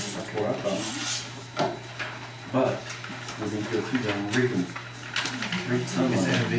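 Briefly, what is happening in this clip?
Scattered sharp knocks and clatters of objects being handled at a table.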